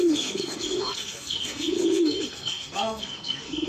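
Pigeons cooing, low rounded coos about every two seconds, over quick, steady high chirping of small birds.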